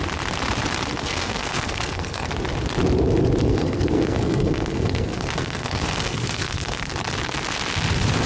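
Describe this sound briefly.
Rain falling steadily on a tent's fabric, a dense hiss of many small drop hits.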